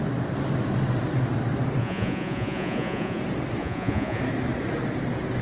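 R142-series subway train standing at the platform with its doors open, its on-board equipment running with a steady loud hum and rumble. There is a brief hiss about two seconds in.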